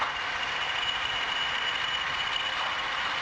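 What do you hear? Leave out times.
Steady low engine rumble with a continuous high-pitched whine over it.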